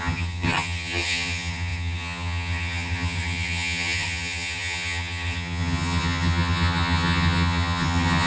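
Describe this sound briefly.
Water rushing and spraying under a wakeboard towed by a cable, heard from a camera on the rider.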